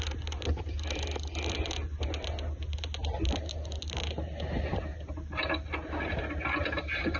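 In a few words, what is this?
handling noise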